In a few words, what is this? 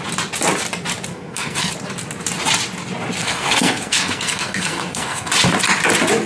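dog claws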